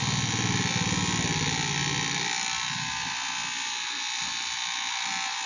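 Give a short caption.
Electric hair clippers buzzing steadily as they cut a man's hair.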